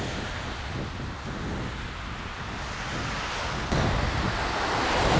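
Wind buffeting the microphone over small waves breaking and washing on a sandy shore, a steady rushing rumble that grows louder from about three and a half seconds in.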